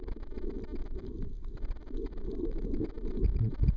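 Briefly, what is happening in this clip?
Low, muffled water noise heard through a submerged camera, with several dull thumps.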